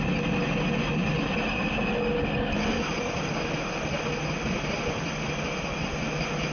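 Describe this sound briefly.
Metal lathe turning a metal ring with a single-point tool: the steady sound of the machine running and the tool cutting.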